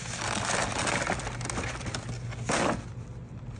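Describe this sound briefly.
Die-cut paper sheets being pulled apart and stripped of their waste.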